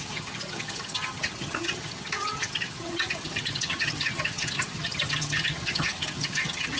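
Rice-flour-battered shrimp deep-frying in a wok of hot soybean oil: a steady sizzle packed with irregular crackling pops.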